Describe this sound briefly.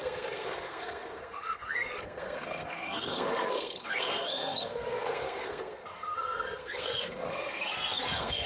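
Arrma Big Rock RC monster truck's electric motor whining, rising and falling in pitch with the throttle in several bursts, with its tyres scrubbing on concrete.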